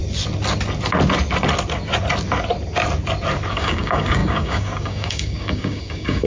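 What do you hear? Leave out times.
Pizza wheel cutting through a crisp, charred pizza crust on a wooden board.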